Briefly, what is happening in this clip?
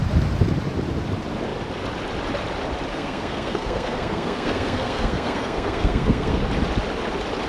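Wind on the microphone over a steady rush of sea water and waves.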